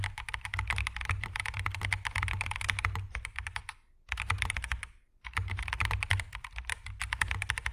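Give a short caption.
Typing on an OG60 retro mechanical keyboard with stock Boba U4T tactile switches, Clear 2048 keycaps and a gasket-mounted polycarbonate plate with case and plate foam: a steady run of key presses with a few brief pauses.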